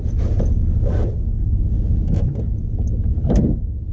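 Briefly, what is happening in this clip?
Wind rumbling against the microphone, with a few short knocks and rustles over it.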